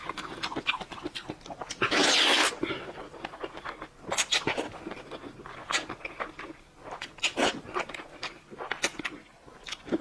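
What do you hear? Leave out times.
Close-up mukbang eating sounds: a man slurping noodles and chewing wetly, with several loud slurps among continuous chewing and smacking.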